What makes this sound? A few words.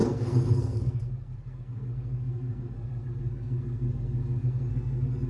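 car engine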